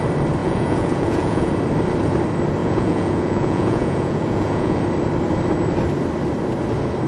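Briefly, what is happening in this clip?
Detroit Diesel Series 60 engine of a 2002 MCI D4000 coach, heard from inside the bus as it drives.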